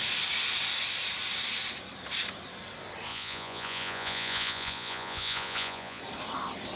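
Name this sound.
vacuum cleaner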